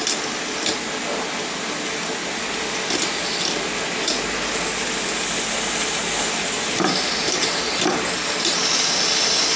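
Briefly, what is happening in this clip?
Steam hissing into a small homemade single-acting steam engine, growing louder, with irregular clicks and knocks as its flywheel is turned by hand. The engine does not keep running on steam, which the builder puts down to a too-light aluminium flywheel and weak steam pressure from a small kettle.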